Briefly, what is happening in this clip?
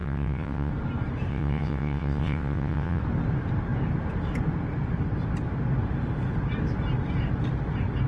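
Steady low road and engine rumble heard inside a moving car's cabin.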